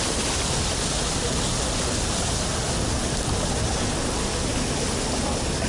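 Fountain jets running: a steady hiss and splash of falling water.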